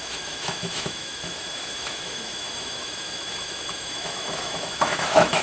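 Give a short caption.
Handling noise as a termite alert tube is slid down into a hole in the wall and its plastic cover plate is set against the wall.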